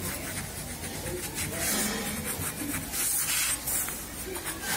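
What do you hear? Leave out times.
Montex Hi-Fi ballpoint pen writing on paper: faint scratching of the tip across the sheet in short, irregular strokes.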